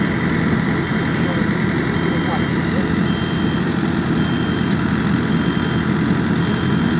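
Engine-driven core-drilling rig running steadily on a bridge deck while cutting core holes. A faint high tone comes and goes about once a second over the engine noise.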